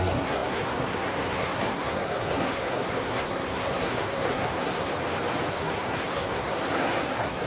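Steady, even rushing noise of a processing line's conveyors running, with a faint hum.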